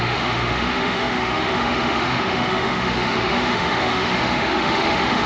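JCB 3DX backhoe loader's diesel engine running steadily as its front bucket pushes soil.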